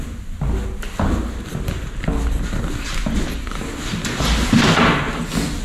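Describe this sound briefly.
Footsteps and camera handling noise while walking down stairs and across an empty tiled hall.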